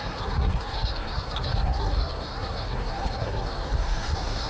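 High-pitched chirping goes on without a break in the background, with a few low thuds of wind buffeting the microphone.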